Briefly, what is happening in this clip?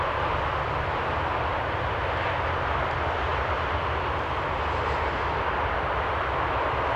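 Steady noise of motorway traffic.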